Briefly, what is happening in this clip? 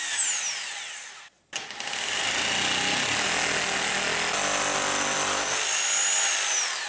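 Hammer drill with a masonry bit boring a bracket hole into plaster, run in four short bursts with the motor whine rising and falling as the trigger is eased on and off. The drill is being run gently because the wall is crumbly and may break up.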